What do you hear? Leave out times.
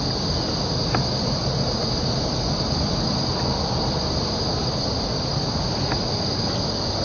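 Outdoor insect chorus.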